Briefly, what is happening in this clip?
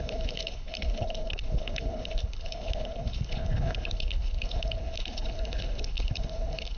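Underwater sound picked up by a submerged camera while snorkeling over a shallow reef.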